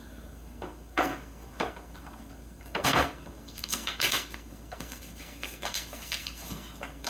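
A bare 32-inch LCD monitor panel being turned over and set down on a wooden table: scattered knocks and taps of its frame on the wood, the loudest a thud about three seconds in, then a few lighter clicks as it is handled.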